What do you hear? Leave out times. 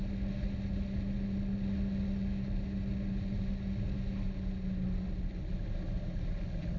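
Motor vehicle under way: a steady engine drone over heavy low road and wind rumble.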